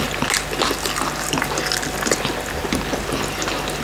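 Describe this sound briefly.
Two people eating chicken by hand: biting, chewing and tearing at the meat, heard as many scattered short smacks and clicks.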